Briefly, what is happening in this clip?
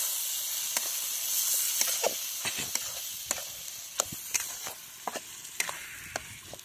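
Lentils and peanuts sizzling in hot oil in an iron kadai, a steady hiss broken by frequent sharp clicks and scrapes of a metal spatula stirring against the pan.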